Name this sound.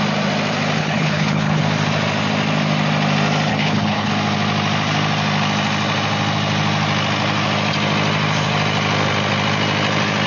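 tractor engine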